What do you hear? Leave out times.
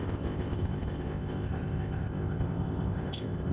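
A road vehicle on the move, with a loud, dense rumble of engine, road and wind.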